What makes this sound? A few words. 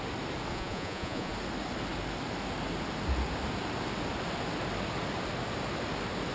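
waterfall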